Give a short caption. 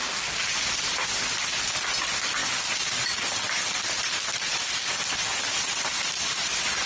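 Hailstorm: small hailstones and rain falling steadily, with a dense scatter of sharp ticks from hailstones striking hard surfaces.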